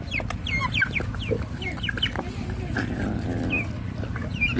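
Chickens clucking with short, high, falling chirps, over the clicks and scrapes of puppies eating rice from metal pans, with one sharp knock about a second in.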